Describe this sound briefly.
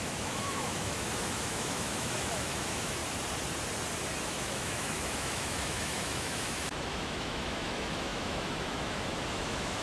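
Rushing whitewater of a steep creek: a loud, steady wash of rapids and falling water.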